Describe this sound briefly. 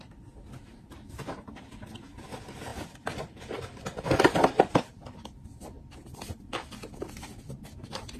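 Paper shopping bag and tissue paper rustling and crinkling as things are unwrapped and lifted out.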